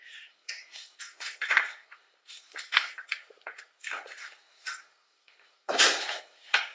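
Cooked chicken bones and meat scraps pulled apart and handled by hand in a dish: a run of short irregular clicks and wet rustles, with one louder knock about six seconds in.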